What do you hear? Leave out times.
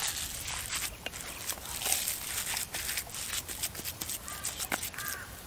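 Wet squishing and squelching of hands kneading raw minced meat and chopped onion in an enamel bowl.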